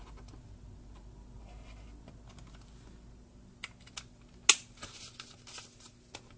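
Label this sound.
stationery handling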